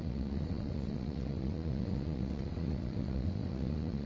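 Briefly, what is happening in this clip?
Steady jet-engine and airflow noise heard inside the cabin of an Airbus A320-family airliner descending on approach with its flaps extended.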